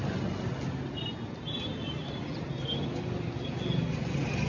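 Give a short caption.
Busy street traffic.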